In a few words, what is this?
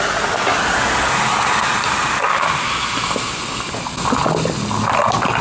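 drinking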